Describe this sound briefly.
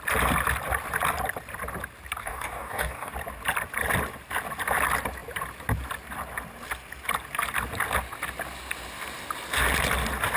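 Whitewater rushing and splashing over a kayak's bow, with irregular louder splashes.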